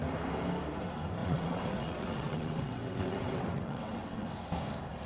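Several demolition derby cars' engines running and revving as the cars push against one another, with one sudden bang near the end.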